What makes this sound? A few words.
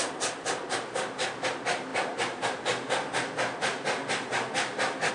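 steam locomotive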